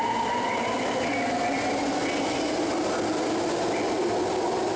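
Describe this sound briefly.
Ten-car BART train pulling out of an underground station.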